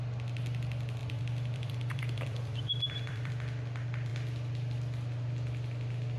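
Steady low electrical hum, with scattered light clicks and two short, high-pitched chirps about two and a half seconds in.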